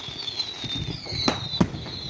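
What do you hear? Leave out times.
Fireworks going off: a string of sharp bangs over a low rumble.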